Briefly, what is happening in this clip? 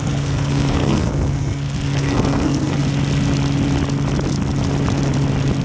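Carbon-Z Cessna 150 RC model plane's electric motor and propeller running at a steady pitch in flight, over a heavy rush of wind on the microphone.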